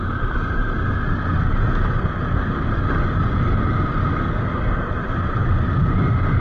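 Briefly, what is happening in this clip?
Motorcycle engine running with road and wind noise while riding, picked up by a bike-mounted action camera; the engine note swells and eases.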